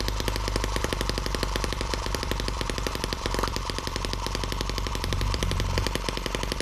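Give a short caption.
Miniature brass M17B model engine being restarted: scattered clicks and knocks as its flywheels are spun by hand.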